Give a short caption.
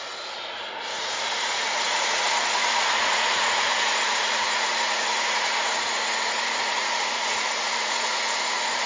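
Hot-air popcorn popper used as a coffee roaster.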